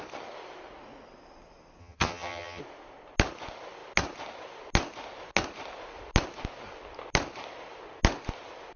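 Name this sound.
pistol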